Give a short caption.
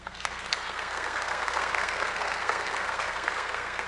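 Audience applauding.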